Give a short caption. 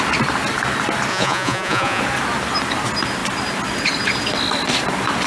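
Outdoor tennis-court ambience: scattered sharp ticks and taps.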